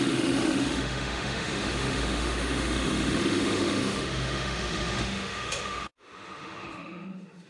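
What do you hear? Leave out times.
Metal lathe running steadily while a carbide tool turns a mower deck-spindle shaft.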